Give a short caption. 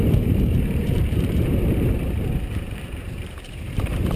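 Riding noise from a mountain bike descending a dirt singletrack: a steady low rumble of wind buffeting the camera microphone and tyres on the trail, with a few short knocks from bumps.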